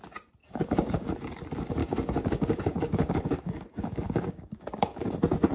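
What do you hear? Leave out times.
Chopped tofu cubes tumbling and knocking inside a lidded plastic food container shaken hard by hand, to coat them in cornstarch and nutritional yeast.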